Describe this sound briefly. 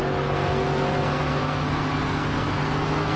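Supercharged, fuel-injected 427 Chevy big-block V8 of a circle-racing boat running hard at race speed, heard onboard over a loud rush of wind and water.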